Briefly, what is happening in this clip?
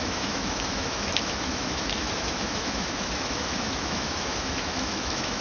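Steady rain falling, a constant even hiss, with a few louder single drips of rainwater standing out now and then.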